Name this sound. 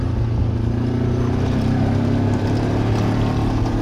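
utility vehicle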